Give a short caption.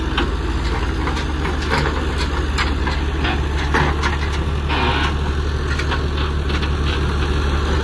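JCB 3CX backhoe loader's diesel engine running, with scattered clanks and knocks from the machine at work.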